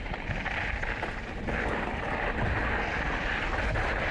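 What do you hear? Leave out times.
Mountain bike riding over rough dirt and rocky singletrack: a steady rush of wind on the microphone over the low rumble of the tyres rolling and the bike rattling on rocks, with small knocks.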